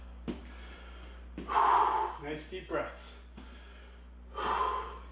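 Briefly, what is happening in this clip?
A man breathing hard after an exercise set.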